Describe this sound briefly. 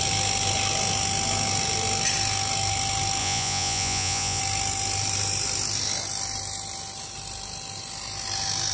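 Automatic CNC template sewing machine stitching a zipper onto a jacket panel: a steady mechanical whir with a constant high-pitched whine and a low hum.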